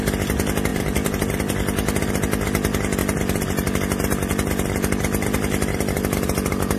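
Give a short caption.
A Stihl brush cutter's small two-stroke engine idling steadily.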